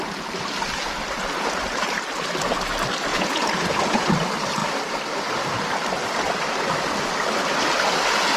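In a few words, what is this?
sea waves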